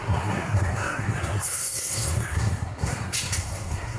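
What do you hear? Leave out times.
Double-stack intermodal container train passing close: steel wheels on rail rumbling and clattering under the well cars, with a few brief high-pitched bursts.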